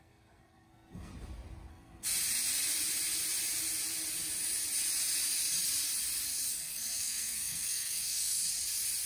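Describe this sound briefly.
Steam locomotive blowing off steam from its cylinder drain cocks in a loud, steady hiss as the train starts to pull away, with a low rumble of the train underneath.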